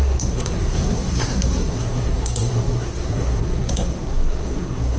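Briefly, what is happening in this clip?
Computer keyboard keys and mouse buttons clicking now and then, about ten short clicks with pauses between them, over a low steady hum.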